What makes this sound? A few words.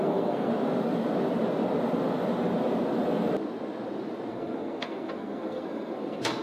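gas forge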